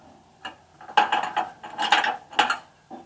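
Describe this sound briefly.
Socket ratchet wrench clicking in short bursts as it is swung back and forth on a seized bolt at the flail mower's roller pivot.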